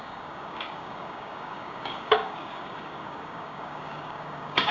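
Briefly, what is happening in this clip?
Arrows striking homemade cardboard archery targets.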